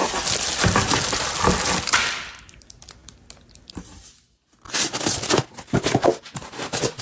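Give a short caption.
Cardboard box and plastic packaging being opened and handled: tearing, crinkling and crackling in several stretches broken by brief pauses.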